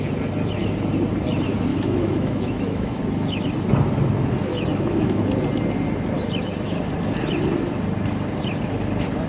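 Pigeons cooing, with small birds giving short, high, falling chirps one or two times a second over a low background murmur; a single brief knock about three and a half seconds in.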